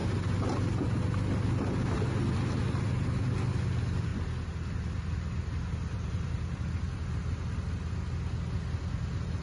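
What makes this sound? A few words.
diesel engine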